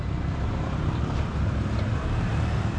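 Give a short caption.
Cleaver chopping roast pork on a thick wooden chopping block.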